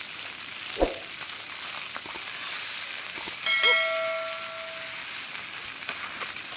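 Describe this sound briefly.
Blood cockles frying in an iron wok over a wood fire: a steady sizzling hiss, broken by a few sharp knocks of shells or the wooden stirring stick against the wok.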